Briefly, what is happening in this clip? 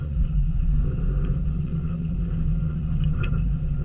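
Off-road 4x4's engine running at low speed as the vehicle crawls over a rocky trail, a steady low drone with a few light clicks and knocks scattered through it.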